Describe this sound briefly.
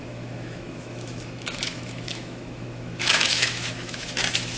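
Baking parchment rustling and crinkling in several short bursts as sheets of puff pastry are lifted and laid onto a parchment-lined baking tray.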